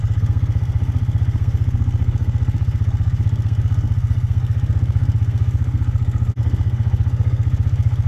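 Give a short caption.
A loud, steady low mechanical drone, like an engine idling, unchanging throughout.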